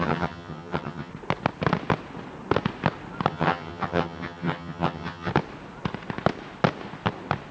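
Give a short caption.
Professional fireworks display.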